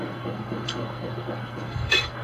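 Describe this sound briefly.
A metal fork clinking against a plate a few times.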